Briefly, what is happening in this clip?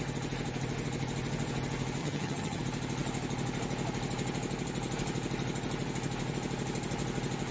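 Band sawmill running steadily with a low hum.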